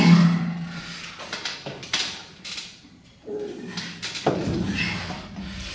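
Men straining in an arm-wrestling bout: a long strained groan for about a second and a half at the start, short breathy bursts of effort, then another long groan near the end.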